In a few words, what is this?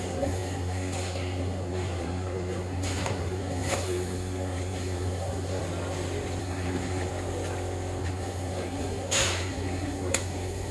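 machine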